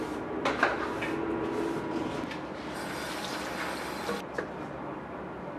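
Bathroom cleaning sounds: a couple of sharp knocks from the cleaning tool early on, then a brief rushing hiss of water for about a second and a half, three seconds in.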